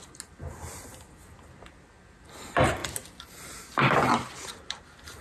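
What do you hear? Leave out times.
A steel pick scraping and clicking against a hydraulic cylinder gland as the old, flattened rod seal is dug out.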